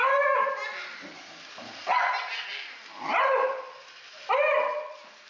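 A dog barking at a small light-up toy car: four sharp barks, one to two seconds apart.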